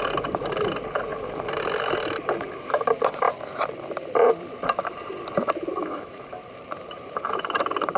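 A flock of feral pigeons feeding close by, with low cooing and scattered sharp clicks and taps.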